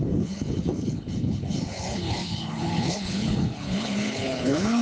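A 65cc two-stroke motocross bike's engine revving, its pitch rising and falling with the throttle and climbing steeply near the end.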